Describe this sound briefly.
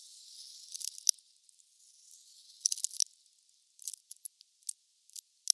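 Water drum being bedded into a dug hole among stones.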